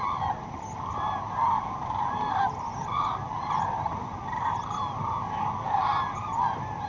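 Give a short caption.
A large flock of common cranes calling in flight.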